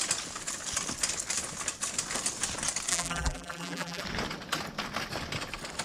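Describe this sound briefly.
Continuous crunching and rattling from walking a gravel track while hauling a deer cart loaded with treestands and hunting gear: a dense, even patter of small clicks.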